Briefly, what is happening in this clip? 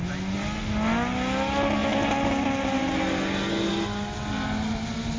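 Racing touring car engines, BMW E30 3 Series among them, revving hard as the cars pass. The pitch climbs and drops back at each upshift, with a rushing hiss as they go by.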